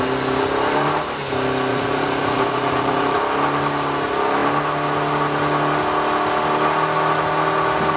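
Diesel pro street 4x4 truck engine revved and held at high revs, its pitch stepping up and down several times, with a steady hiss over the top.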